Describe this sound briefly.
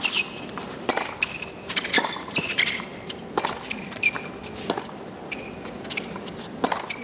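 Tennis rally on a hard court.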